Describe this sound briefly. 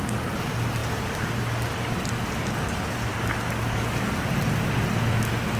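Steady rain falling after a thunderstorm, with scattered drop ticks.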